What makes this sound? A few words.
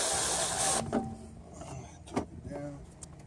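hiss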